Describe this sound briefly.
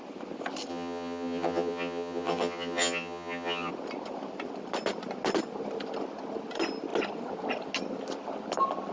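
Irregular clinks and knocks of metal trampoline frame tubes and springs being handled.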